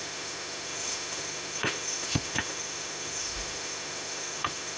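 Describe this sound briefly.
Dull knocks of a bamboo pole tamping soil and stones around the base of a wooden post.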